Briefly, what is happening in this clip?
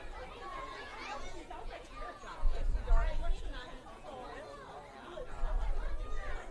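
Indistinct chatter of several voices, none clear enough to make out words.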